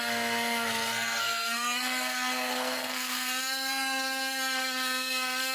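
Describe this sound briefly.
HART 20V cordless oscillating multi-tool on its top speed setting of 6, plunge-cutting into a softwood board with a Fein universal metal-and-wood blade. A steady buzzing drone that wavers a little in pitch as the blade works through the wood.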